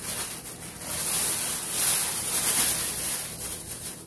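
Thin plastic bag rustling and crinkling as lettuce is pulled out of it. It is a hissy crackle that swells from about a second in and eases off near the end.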